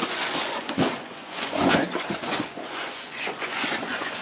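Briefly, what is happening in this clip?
Cardboard carton being opened and unpacked by hand: flaps pulled open and cardboard packing rustling, scraping and knocking in irregular bursts.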